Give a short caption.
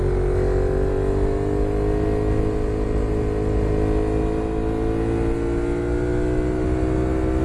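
Suzuki Gladius 400 V-twin engine heard from the saddle while riding, with wind noise on the microphone.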